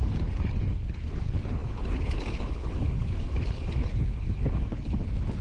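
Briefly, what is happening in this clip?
Wind buffeting the microphone of a camera riding a mountain bike downhill, with the rumble of tyres and the bike's clatter over rough ground.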